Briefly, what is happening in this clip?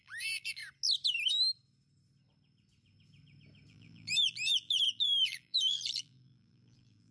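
Male oriental magpie-robin singing.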